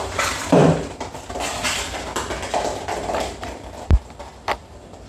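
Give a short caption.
Aluminium-foil ball batted by a kitten, skittering and clicking across a laminate floor with a scatter of light taps and scrabbling.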